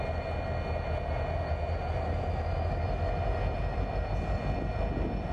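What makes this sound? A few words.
locomotive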